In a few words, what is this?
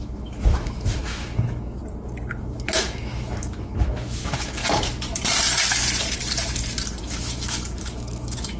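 airlock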